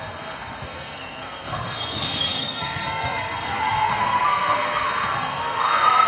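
Volleyball game sounds in a gym: ball hits amid a din of player and spectator voices, swelling from about one and a half seconds in, loudest near the end, then easing off.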